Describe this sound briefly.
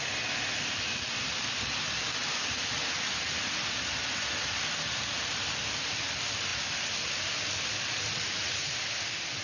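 Several N scale model trains running on Kato Unitrack: a steady whirring hiss of small motors and metal wheels rolling on the rails, with a faint thin whine now and then.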